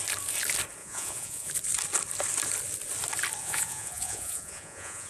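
Chunks of gritty, water-soaked sand crushed and crumbling between the hands in a tub of water: a string of sharp crunches and crackles, loudest about two seconds in, with the crumbled grains dropping into the water.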